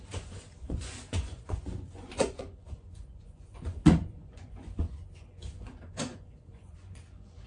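Metal crutches knocking and clattering as someone moves around a small kitchen on them, a series of irregular knocks and clicks with the loudest thump about three and a half seconds in.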